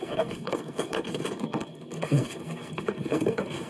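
Cardboard packaging rustling and scraping as a shipping box is handled and its flaps and contents are pulled about, with a few light clicks and knocks.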